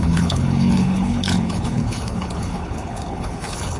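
A reusable fabric shopping bag rustling and crinkling as hands rummage inside it and draw out a handbag, with scattered light clicks. A low hum sits underneath and fades away about halfway through.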